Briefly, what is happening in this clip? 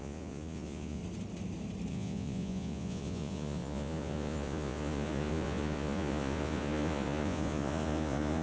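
Tractor engines running steadily under load as they drive straw reaper machines that chop wheat stubble into straw and blow it into trolleys.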